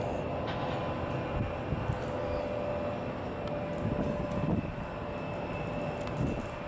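Jet engine noise from a Boeing 737-800's CFM56-7B engines as the airliner climbs away after takeoff: a steady distant rumble with a faint steady whine in it. A few brief low thumps come through about one and a half, four and a half and six and a half seconds in.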